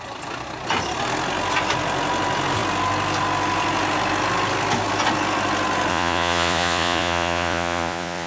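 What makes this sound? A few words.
tractor engine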